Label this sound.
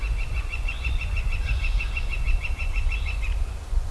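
wild turkey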